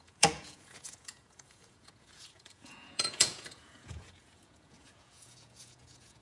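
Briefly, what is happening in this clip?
Metal tool clinks and scrapes as a 6 mm Allen key is fitted to and turns a steel oil drain plug set in a plastic skid plate.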